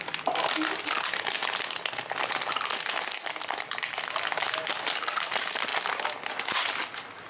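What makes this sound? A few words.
plastic wrapper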